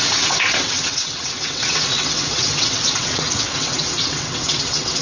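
Sliced onions, green chillies and garlic sizzling in hot oil just after going into the pan: a steady frying hiss with a few faint crackles, easing a little over the first couple of seconds.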